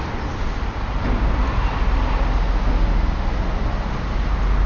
Zürich West, Schweiz - Brücken am Toni-Areal
Brücken am Toni-Areal, Zürich West
Zürich, Switzerland, 31 December 2014